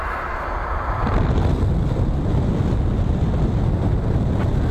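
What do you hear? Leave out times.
Car driving on a wet road, heard from inside the cabin: steady tyre and road noise.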